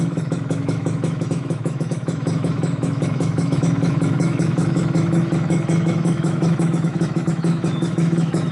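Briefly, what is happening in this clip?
Yamaha F1ZR single-cylinder two-stroke engine idling steadily through an SMR Jogja aftermarket racing exhaust, with a fast, even chatter of exhaust pulses and no revving.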